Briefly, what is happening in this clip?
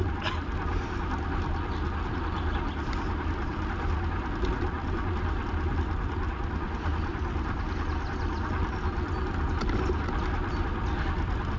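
Steady wind rumble and rolling noise from riding along a path.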